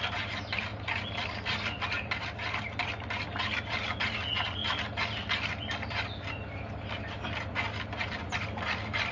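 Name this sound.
spoon stirring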